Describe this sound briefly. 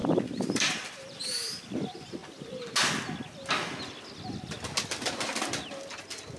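Domestic pigeons cooing.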